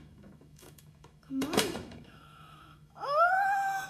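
Pie Face game's crank handle turned with faint clicks, then the spring-loaded hand snaps up with a loud clack about one and a half seconds in. Near the end a child lets out a high squeal that rises and then holds.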